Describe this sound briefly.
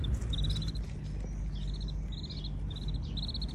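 Ducklings peeping.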